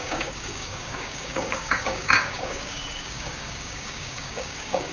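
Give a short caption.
Chopped onions sizzling in hot oil and butter on a medium-to-high flame, being sautéed until they turn golden. A slotted spatula stirring them scrapes and taps against the pan at irregular moments over the steady sizzle.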